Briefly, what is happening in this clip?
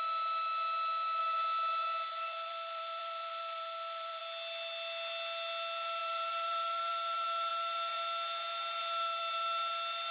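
Small vacuum-cleaner motor pushed to its limit, spinning above 80,000 RPM with a steady high-pitched whine.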